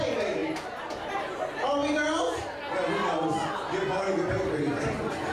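Speech: a performer talking into a handheld microphone, with overlapping chatter in a large room.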